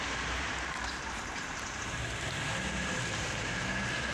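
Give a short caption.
A car engine running.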